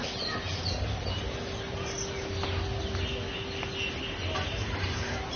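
Steady high-pitched chorus of crickets, with a few faint bird chirps.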